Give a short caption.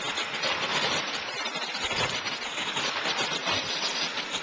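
Automated side-loader garbage truck running, its engine and lifting arm making a steady loud rush as a cart is tipped into the hopper.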